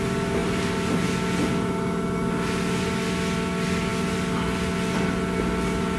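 Steady electrical hum, several fixed tones held over an even background hiss: room and recording noise, with no other sound standing out.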